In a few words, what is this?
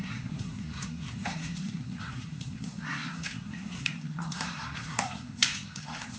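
dog chewing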